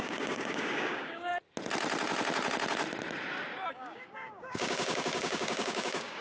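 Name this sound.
gunfire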